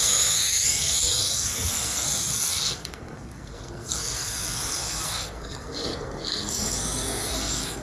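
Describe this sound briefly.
Aerosol spray-paint can hissing as paint is sprayed onto a wall in one long continuous stroke.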